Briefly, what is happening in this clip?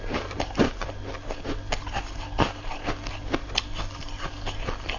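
Foam ice being bitten and chewed close to the microphone: dense, irregular crackling crunches throughout.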